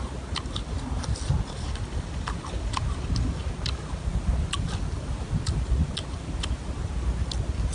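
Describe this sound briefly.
Close-up biting and chewing of raw guava slices, with many sharp, crisp crunches throughout.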